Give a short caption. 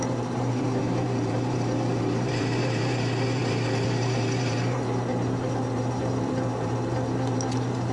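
An electric workshop machine motor starts with a click and runs with a steady hum.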